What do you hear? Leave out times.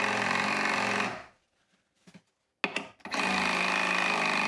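Reciprocating saw driving a 300-grit fret crowning file at reduced speed.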